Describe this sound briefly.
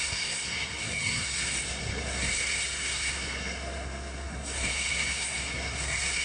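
Liebherr A920 wheeled excavator at work.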